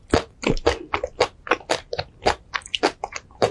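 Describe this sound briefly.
Close-miked chewing of sea grapes and flying fish roe.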